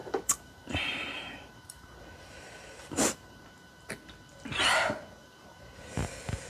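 Close-miked eating sounds at a meal: several short, airy breaths or sniffs, with sharp light clicks of wooden chopsticks against the dishes and a few soft knocks near the end.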